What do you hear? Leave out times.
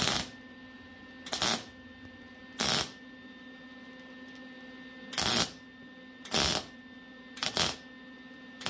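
Welder laying a series of tack welds on the truck's sheet metal.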